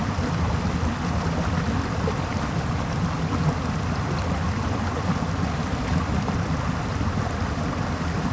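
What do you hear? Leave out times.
A small stream running over rocks: a steady, even rush of water.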